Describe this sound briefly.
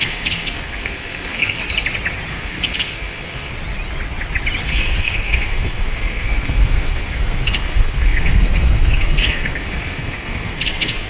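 White-tailed eagle calling.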